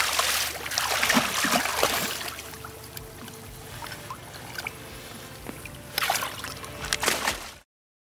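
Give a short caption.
King salmon thrashing and splashing at the surface beside the boat's hull as it is brought in, in loud surges over a steady low hum.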